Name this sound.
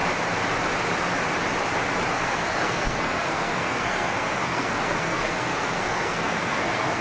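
rain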